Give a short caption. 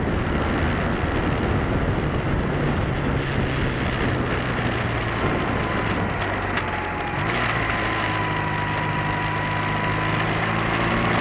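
Honda Rebel motorcycle engine running at road speed, heard under heavy wind noise on the handlebar-mounted camera.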